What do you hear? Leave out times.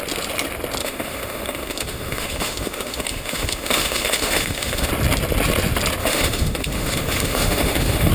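Mountain bike riding down a rocky, loose-stone descent.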